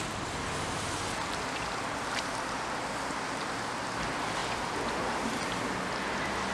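Deep-fryer oil sizzling, a steady rain-like hiss, with a few faint clicks, the loudest near the end.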